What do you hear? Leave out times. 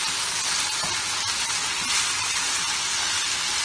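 Minced meat with peppers and tomato paste sizzling in oil in a frying pan, stirred with a wooden spoon, with a few light clicks of the spoon against the pan.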